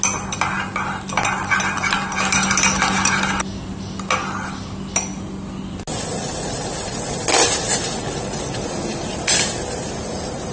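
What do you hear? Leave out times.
A metal spoon stirring and clinking in a ceramic mug as chili sauce is mixed.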